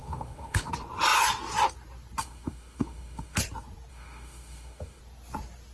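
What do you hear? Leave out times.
Handling noise from a camera being fiddled with and propped up.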